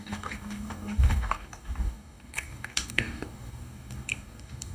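Close-miked ASMR sounds: scattered soft, wet clicks and taps right at the microphone, with a dull low thump about a second in.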